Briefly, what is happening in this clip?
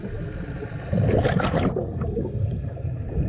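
Underwater rushing and gurgling of scuba air bubbles.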